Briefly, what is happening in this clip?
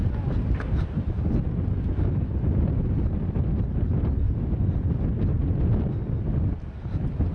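Wind buffeting the camera microphone: a loud, steady low rumble that swells and falls throughout.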